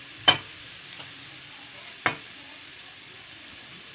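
Metal spoon knocking and scraping against a steel kadai as soft jaggery is spooned onto grated coconut: two sharp clicks about two seconds apart, over a faint steady hiss.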